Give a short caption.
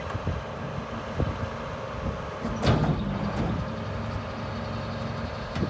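Garbage truck at work.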